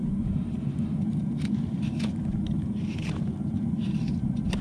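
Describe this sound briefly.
A hand tool scraping the underside of a horse's front hoof in short, irregular strokes, about eight in all, over a steady low hum.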